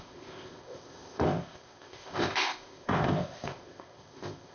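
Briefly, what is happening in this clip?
Clicks and knocks from handling an Indesit condenser tumble dryer, including its plastic front door being pulled open.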